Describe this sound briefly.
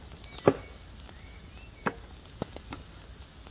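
Firewood being chopped and split: irregular sharp wooden knocks and cracks.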